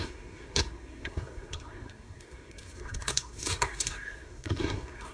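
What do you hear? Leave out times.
Chef's knife dicing mini sweet peppers on a plastic cutting board.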